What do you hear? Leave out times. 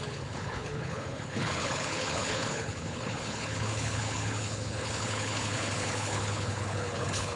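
Heavy truck's diesel engine running while driving, heard from inside the cab with the truck laden with rocks.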